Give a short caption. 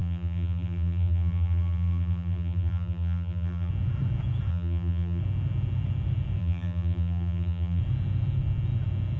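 Steady low rumble on the outdoor nest-cam microphone.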